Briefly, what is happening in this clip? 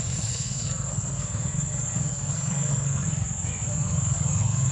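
Insects droning.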